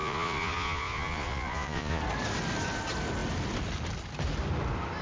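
Limousine tyres squealing as the car accelerates hard, one long screech that slowly falls in pitch and fades out over about three seconds. Under it runs a heavy low rumble with engine noise, and a jolt comes near the end.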